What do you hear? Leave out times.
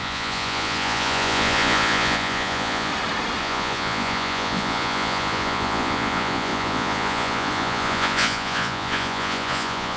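Freight train of empty container flatcars passing close by, its wheels clacking over the rail joints with a steady rushing rumble.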